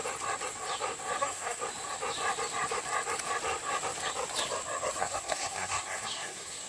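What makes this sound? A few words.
dog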